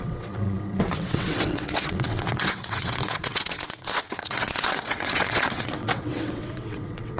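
A trading card pack wrapper being crinkled and torn open by hand, a dense run of sharp crackles that eases off near the end.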